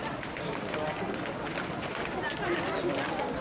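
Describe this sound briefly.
A large group of people walking on a paved path: many overlapping footsteps clicking irregularly, with scattered chatter among the walkers.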